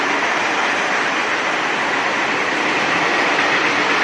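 Steady, loud rushing noise with no distinct events.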